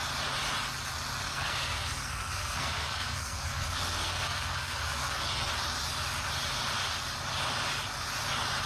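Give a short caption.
Multiplaz 3500 water-vapour plasma torch burning with a steady hiss and a low hum underneath, while a brass rod is fed into a crack in cast iron for braze welding.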